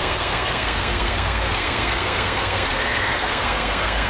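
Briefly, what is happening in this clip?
Steady rushing of falling water, with a few faint short chirps now and then.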